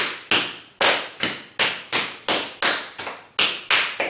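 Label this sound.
clay slapping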